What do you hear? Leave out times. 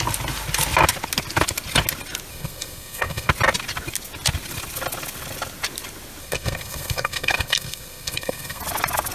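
Plastic housing parts of a cordless circular saw being handled and fitted together over the motor, with a screwdriver in use: irregular clicks and knocks of plastic and small metal parts, some in quick clusters.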